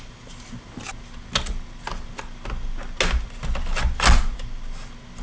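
Clicks and knocks of a PS4 power supply unit being handled and pressed down into the console's plastic casing, with a few sharper knocks about three and four seconds in and just before the end.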